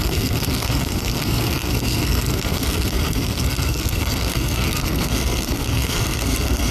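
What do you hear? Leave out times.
Stick (SMAW) welding arc on an E7018 electrode, crackling and sizzling steadily without a break as a fill pass is run.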